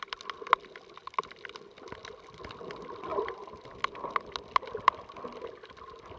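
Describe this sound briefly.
Underwater sound picked up by an action camera over a shallow coral reef: muffled water movement with many scattered sharp clicks and crackles.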